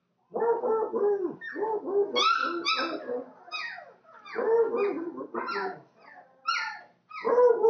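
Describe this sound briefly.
Three-week-old puppies yipping and whining.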